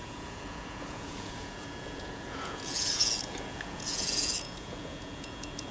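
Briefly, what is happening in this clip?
Spinning reel with a fouled line being worked by hand: three short hissing rasps of line rubbing on the reel.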